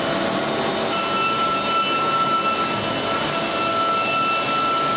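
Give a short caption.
Five-axis CNC machining center milling a metal part: the spindle and cutter make a steady loud noise under spray.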